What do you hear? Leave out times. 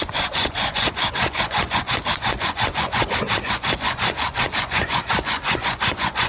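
Bow drill in use.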